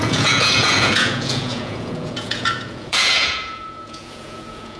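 Race-track noise of engines fades, then about three seconds in a single sharp metal clang as metal strikes a sooty car exhaust silencer, leaving a clear ringing tone that carries on.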